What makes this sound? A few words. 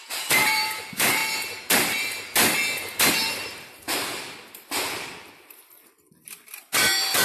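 gunshots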